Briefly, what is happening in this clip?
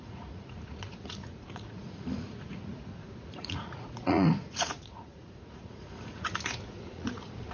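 Close-up eating sounds: chewing and slurping spaghetti, with many short, wet mouth clicks scattered throughout.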